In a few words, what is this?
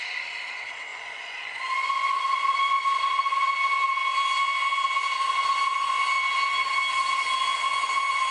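steam train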